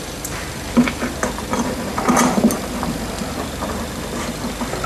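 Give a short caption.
Small metal parts being handled: screws and square T-nuts clicking and clinking as they go into a steel linear guide rail on a wooden bench, with the rail tapping on the bench now and then.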